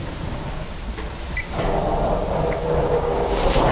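Motorized projection screen starting to roll up: a steady motor hum begins about halfway through, and a single sharp click comes near the end.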